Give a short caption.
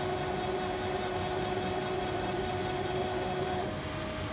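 Cam milling machine running, a steady mechanical noise with a held whine.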